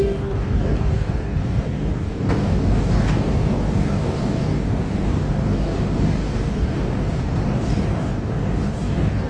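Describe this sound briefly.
Car interior driving noise as the car moves off from traffic lights: a low engine and road rumble.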